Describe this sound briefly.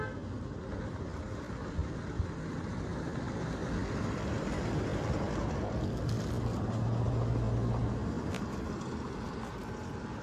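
A vehicle driving slowly over a rough construction road, its engine running under steady road and wind noise.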